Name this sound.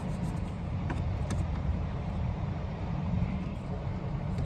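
socket wrench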